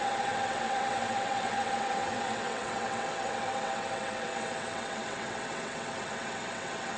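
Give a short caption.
Cooling fans of powered Siemens Simodrive 611 drive modules running.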